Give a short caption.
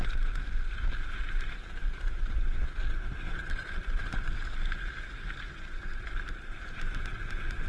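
Mountain bike descending a gravel trail at speed: wind buffeting the microphone over a continuous rumble of tyres on gravel, with scattered knocks and rattles from bumps in the trail.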